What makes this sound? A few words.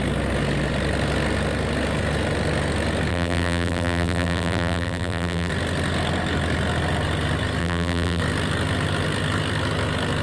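tractor engine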